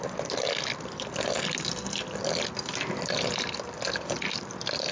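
Water being poured into a small bucket: faint, irregular splashing and trickling.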